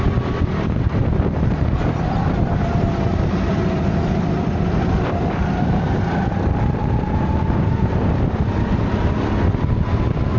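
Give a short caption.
Racing kart engine running hard.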